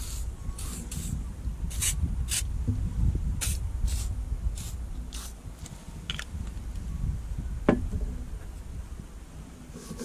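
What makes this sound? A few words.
spray can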